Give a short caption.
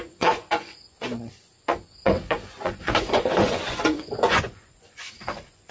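Irregular knocks, clatters and short rustling scrapes of hand work.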